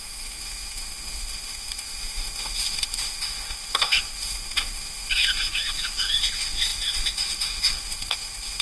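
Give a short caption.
Plastic air box and rubber intake hose being wiggled and worked loose by hand: a few light knocks.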